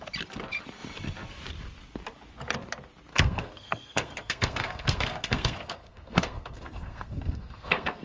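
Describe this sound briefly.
A curtainsider trailer's side-curtain strap buckles are being unhooked by hand, giving repeated metal clacks, knocks and rattles, with two short high squeaks.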